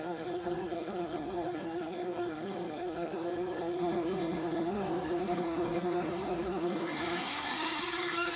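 Table-mounted router spinning a Freud drawer-pull bit at speed with no wood in the cut, a steady whine. About six and a half seconds in, a second motor starts and spins up, rising in pitch and settling alongside it.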